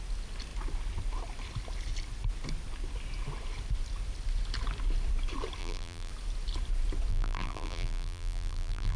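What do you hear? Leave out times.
Canoe on the water: irregular small splashes and water sounds from paddling and water against the hull, over a steady low rumble.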